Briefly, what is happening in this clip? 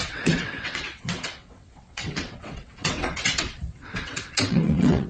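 A dog's claws clicking and tapping on a hard kitchen floor as it walks about.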